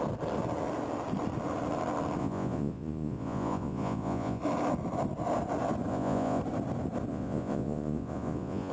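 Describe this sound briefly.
Bell 206 JetRanger helicopter flying low: the beat of its two-blade main rotor over the whine of its Allison 250 turboshaft engine.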